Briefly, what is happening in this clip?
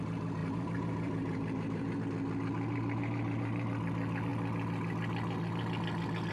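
ProCharger-supercharged Corvette Z06 V8 idling steadily through its quad exhausts after a cold start.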